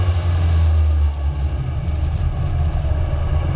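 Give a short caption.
Ariel Atom 2's supercharged four-cylinder engine heard from the open cockpit.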